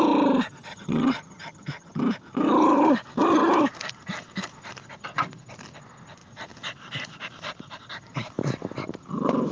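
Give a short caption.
Miniature pinscher growling in short spells as she digs for a mouse, with quick scratching of paws in dirt and grass.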